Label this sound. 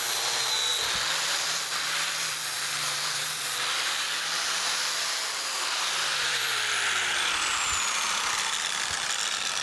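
angle grinder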